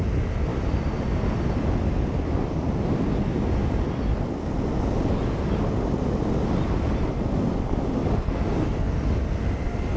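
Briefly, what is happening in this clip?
Steady wind rush over the microphone with a 2024 Kawasaki Ninja 500's parallel-twin engine running underneath, the motorcycle under way.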